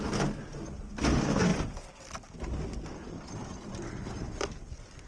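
Handling noise as a snowblower, its engine off, is pulled backwards out of a wooden shed: two bursts of scraping and rustling in the first two seconds, uneven rustling after, and a single sharp click later on.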